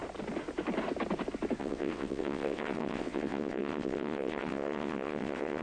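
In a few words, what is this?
tapping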